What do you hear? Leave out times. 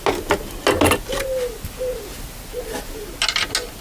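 Metal clicks and knocks of a spanner and bolts being worked on a Hayterette mower's Briggs & Stratton engine, a few sharp taps in clusters.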